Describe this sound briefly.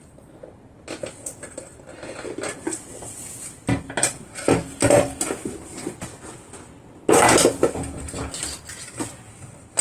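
Screwdriver prying and scraping around the rim of a stainless steel bowl to free a hardened polyurethane resin casting: irregular metallic scrapes and sharp clicks as pieces of resin flash break away.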